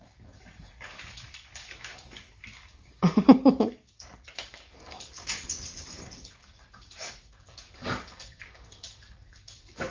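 A puppy gives a short, loud cry, a quick run of pitched yips lasting about half a second, about three and a half seconds in. Fainter scattered clicks and scuffles come before and after it.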